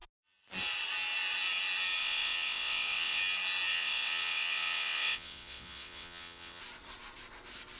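DeWalt angle grinder cutting through aluminium angle: a loud, steady high-pitched grinding that stops abruptly about five seconds in. Then the cut aluminium edge is rubbed down by hand in quick, repeated strokes to deburr it.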